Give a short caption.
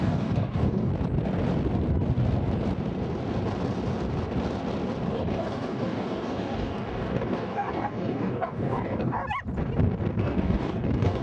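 Dogs yipping and whining.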